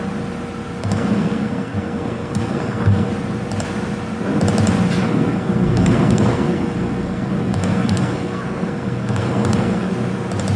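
Computer mouse clicking: a single click or a quick pair of clicks every second or so. The clicks are faint over a low steady hum.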